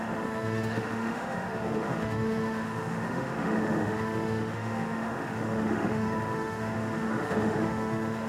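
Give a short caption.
Electric immersion (stick) blender running in a pot of hot soup, a steady motor whir with the churning of the liquid as the soup is puréed smooth.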